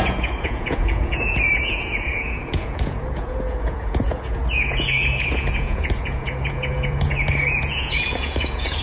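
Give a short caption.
Garden birds chirping and singing in short repeated phrases, with occasional soft thuds of a football being touched with the feet.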